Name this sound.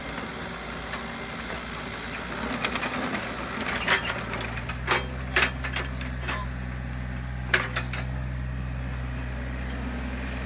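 excavator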